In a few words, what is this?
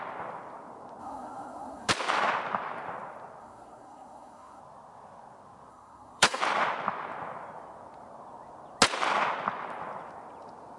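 pistol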